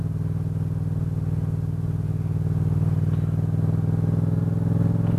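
Motorcycle engine running steadily while riding at a constant low speed, a steady low engine note that grows slightly louder over the second half.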